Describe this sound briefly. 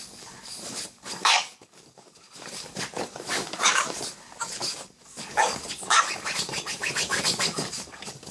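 French bulldog digging and scratching at the nylon seat of a folding camping chair, its claws rasping the fabric in rapid strokes, with the dog's own noises mixed in. The scratching comes in long bouts that stop abruptly a few times.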